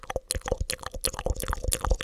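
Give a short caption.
Wet mouth sounds, rapid tongue clicks and lip smacks, made into a black cone cupped over the microphone, which gives them a slight echo.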